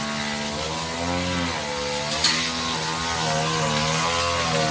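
A small engine running steadily nearby, its pitch wavering slowly up and down. A single short click comes about halfway through.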